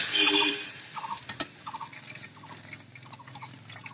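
Boondi batter dripping through a perforated ladle into hot oil in a karahi: a loud surge of sizzling at the start, settling into quieter crackling and spitting. A couple of sharp clicks come about one and a half seconds in.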